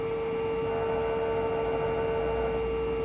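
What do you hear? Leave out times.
Spray dryer machinery running.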